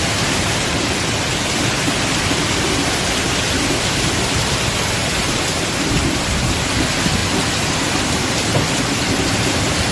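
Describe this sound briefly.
Heavy tropical-storm rain pouring down in a steady, dense hiss.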